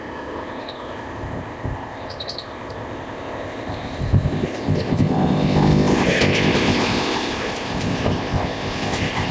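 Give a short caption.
Roadside outdoor ambience.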